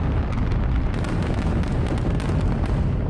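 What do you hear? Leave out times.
Large aerial fireworks going off in a dense barrage, with rapid overlapping booms and crackles and no break between them.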